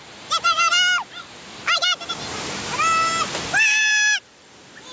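Men shouting and whooping in loud, high-pitched yells, several in quick succession, over the steady rush of whitewater rapids; the water noise swells in the middle between the shouts.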